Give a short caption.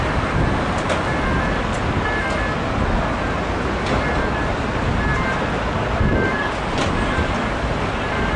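Steady motorway traffic noise from passing vehicles, with wind buffeting the microphone.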